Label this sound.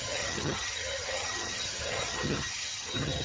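vacuum cleaner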